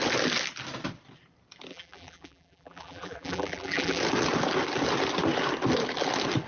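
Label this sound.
plastic bag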